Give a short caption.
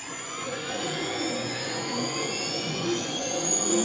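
CNC router's electric spindle spinning up to speed, a whine that rises in pitch and grows steadily louder as the motor accelerates.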